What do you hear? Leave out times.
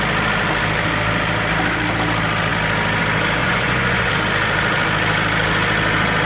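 Tractor engine running at a steady speed as the machine plows snow with a front blade, with a couple of faint knocks.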